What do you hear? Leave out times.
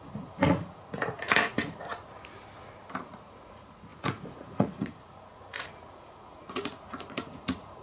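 Plastic K'nex rods and connectors clicking as they are snapped together and handled, in irregular, scattered light clicks.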